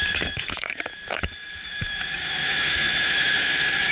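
Navy helicopter heard from inside the cabin: a steady turbine whine over engine and rotor noise. A quick cluster of knocks and rubbing close to the microphone comes in the first second and a half, and the noise is briefly muffled before it returns steady.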